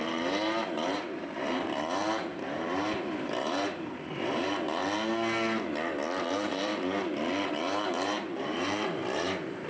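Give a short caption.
Engine of a large radio-controlled aerobatic plane, an Extreme Flight Extra NG 91" with a GP 76 engine, running in flight. Its pitch keeps rising and falling as it manoeuvres.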